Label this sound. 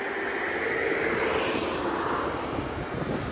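engine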